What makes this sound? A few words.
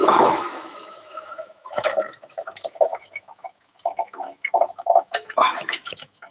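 draining pasta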